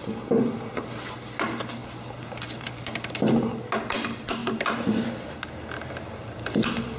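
Screwdriver clicking and scraping on the metal parts of a Tecumseh snow blower engine's carburetor as screws are tightened: scattered light clicks and taps, a dozen or so, at uneven intervals.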